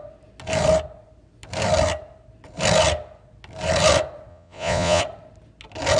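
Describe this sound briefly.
Round hand file rasping across a steel knife blade clamped in a vise, refiling the weld-filled open stop notch.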